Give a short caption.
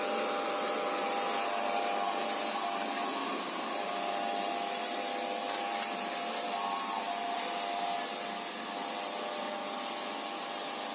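Woodworking machines on a wooden-handle production line running steadily: a constant noisy whir with several whining tones that come and go as the machines work.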